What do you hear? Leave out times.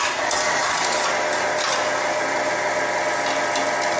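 Electric drivetrain of a Tamiya Grand Hauler 1/14 RC truck whining steadily as it drags an RC4WD Intimadator pull sled along a concrete floor.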